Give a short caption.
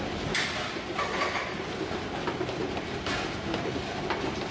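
Fruit grading conveyor line running: belts and gear motors make a steady mechanical rattle, with a few sharp clacks scattered through it.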